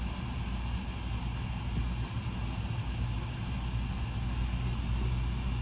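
Steady low background hum of room tone, with no distinct events.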